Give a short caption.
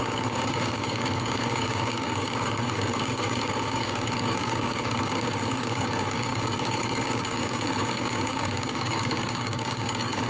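1920s Wade bench lathe running steadily, belt-driven by an electric motor and spinning a wooden workpiece: an even mechanical running sound with a thin high whine.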